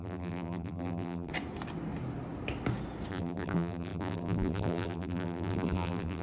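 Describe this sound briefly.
Packaging being opened and handled by hand: crinkling and tearing of wrap and cardboard with scattered taps and knocks.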